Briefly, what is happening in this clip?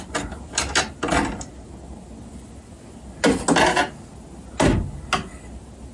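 Clicks, taps and rustling from hands working a wire inside a metal electrical sub panel while the neutral wire is fitted to the neutral bar.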